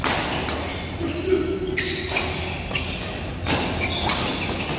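Badminton rally: rackets striking a shuttlecock, about five sharp hits spread over the few seconds, echoing in a large hall.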